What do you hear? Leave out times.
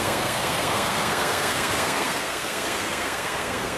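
Small sea waves breaking and washing up a sandy beach: a continuous surf wash that swells and eases with each wave, with brief lulls between the larger sets.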